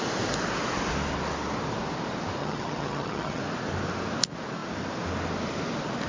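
Creek water rushing over rocks, a steady hiss, with wind buffeting the microphone. A single sharp click about four seconds in.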